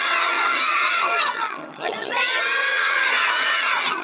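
A group of young children shouting together, in two long calls with a short break between them.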